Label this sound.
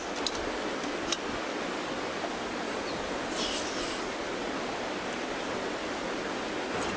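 ambient noise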